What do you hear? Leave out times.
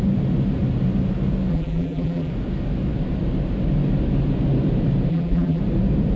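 Automatic tunnel car wash heard from inside the car's cabin: a loud, steady rushing and rumbling of water spraying against the car and the wash machinery.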